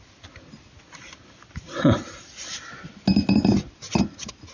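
Light metallic clinks and rattling, a quick run of them a little after three seconds in, as a hand handles the metal bolts and hub of a diesel engine's crankshaft pulley. A brief, louder sound falling in pitch comes about two seconds in.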